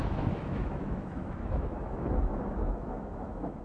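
Thunder rumbling, loud at first and slowly fading away.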